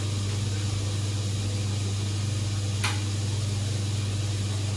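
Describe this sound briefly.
Steady low hum of running aquarium equipment.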